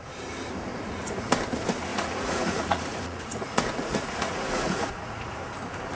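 Footsteps along a school bus aisle, sharp knocks about two a second for a few seconds, over the bus's steady low rumble.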